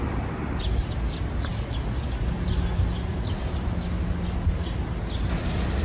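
Small birds chirping, a few short calls a second, breaking into a faster, higher twittering near the end, over a steady low background rumble.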